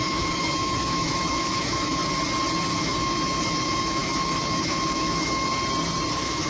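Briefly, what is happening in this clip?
Diamond wire saw cutting through a stone block under coolant water spray: a steady hiss of the running wire with an even, high whine.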